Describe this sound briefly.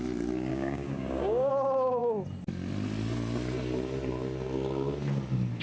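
Motorcycle engine with an aftermarket exhaust running and being revved up and down under stunt riding, its pitch wandering throughout.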